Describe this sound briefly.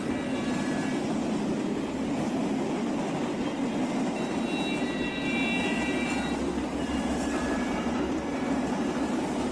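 A train running.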